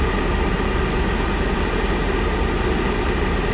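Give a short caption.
Steady engine drone and tyre rumble of vehicles rolling slowly in a heavy-haul truck convoy, unchanging throughout.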